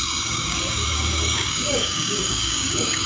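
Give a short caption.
LPG-oxygen welding torch flame hissing steadily as it heats copper to melting.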